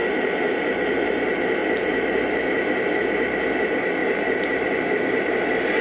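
Model train passenger cars rolling past on the track: a steady rumble and hiss of wheels on rails, with a couple of faint clicks.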